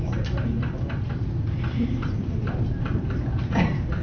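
Stylus tapping and scratching on a tablet screen while writing by hand: irregular light clicks, a few a second, over a steady low hum.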